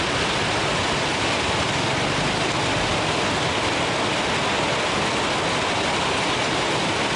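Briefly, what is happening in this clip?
Heavy rain falling steadily.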